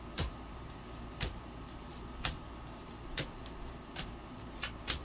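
Playing cards dealt one at a time onto a tabletop, each landing with a short sharp snap, roughly once a second.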